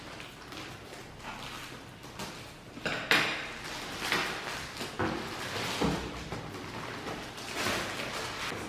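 Scissors cutting into a plastic courier mailer bag, then a sharp rip about three seconds in and crinkling plastic as the bag is torn open by hand and a cardboard box is pulled out.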